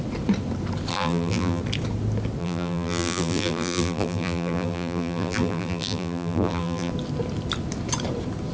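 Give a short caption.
Close-miked eating: two people chewing and biting into crispy fried chicken nuggets and fried chicken.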